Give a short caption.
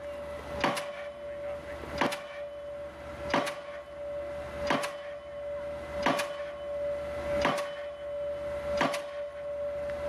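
Diesel pile hammer driving a pile.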